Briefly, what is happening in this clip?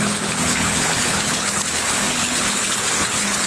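Heavy rain falling steadily, a loud even hiss of rain on surfaces.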